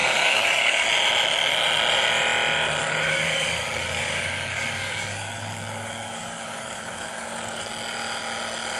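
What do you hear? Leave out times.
LGB G-scale model diesel locomotive running along garden track.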